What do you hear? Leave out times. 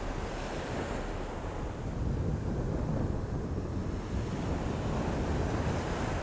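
Ocean surf washing up a sandy beach, a continuous hiss that swells and ebbs in two long surges, with wind rumbling on the microphone.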